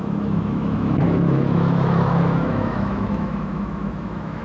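A single sharp click about a second in, a wire connector snapping onto the welding inverter's circuit board, over the steady low rumble of a vehicle engine.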